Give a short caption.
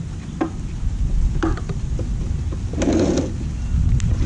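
Hard plastic clicks and knocks from a Polaris 280 pool cleaner's body being handled and turned over.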